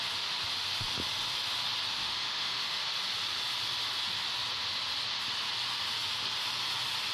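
Water pouring from a leak in a high ceiling, falling as a spray onto the floor below: a steady hiss.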